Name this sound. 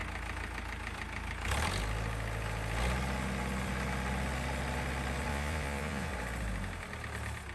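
tractor engine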